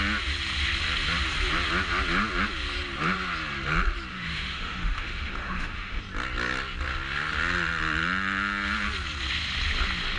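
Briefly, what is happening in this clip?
450-class motocross bike engine revving hard and easing off again and again, its pitch climbing and dropping with the gear changes, under heavy wind noise on a helmet-mounted camera.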